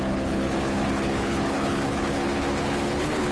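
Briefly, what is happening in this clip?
Yamaha Jupiter MX motorcycle engine running at a steady cruise under wind rush. Its pitch creeps slowly upward.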